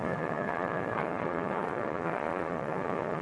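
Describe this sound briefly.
Subway train running.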